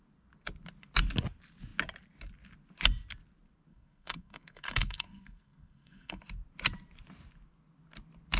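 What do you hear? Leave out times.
Seat belt latch plate clicking into the driver's buckle of a 2004 Honda Civic and being released, over and over.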